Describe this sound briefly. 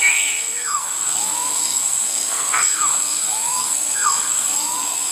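Forest ambience: several birds calling with repeated short, downward-sweeping whistles over a steady high insect drone.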